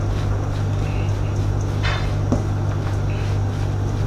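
A gloved hand kneads and mixes a moist rice mixture in a stainless steel bowl, with faint squishing and rustling and one brief louder rustle about two seconds in. A steady low hum runs underneath.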